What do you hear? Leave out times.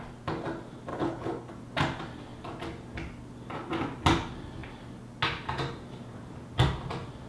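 Nut driver turning down small screws into a plastic instrument-cluster housing.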